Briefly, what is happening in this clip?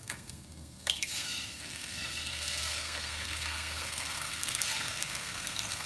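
Egg frying in oil on a hot electric griddle.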